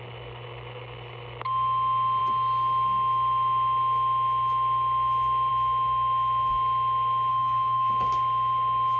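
A second or two of hiss from a NOAA Weather Radio broadcast, then the 1050 Hz Weather Radio warning alarm tone comes on and holds one loud, steady pitch, played through an EAS decoder's small speaker. The tone signals that a warning, here a severe thunderstorm warning, is about to be read.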